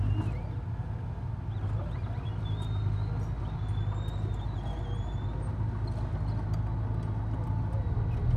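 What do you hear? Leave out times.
Diesel engine of a Komatsu mini crawler dozer running steadily as it pushes soil.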